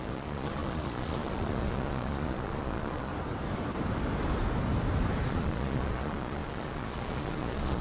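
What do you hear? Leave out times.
Storm surf.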